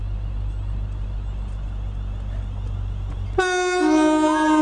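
An approaching electric multiple unit train rumbles low and steady, then about three and a half seconds in sounds its two-tone horn: a high note, with a lower note joining about half a second later, both held loud.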